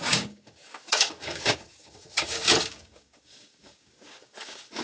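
Bedroom tidying noises: a series of short knocks and rustles, a dresser drawer being opened and shut and a blanket shaken out over a bed.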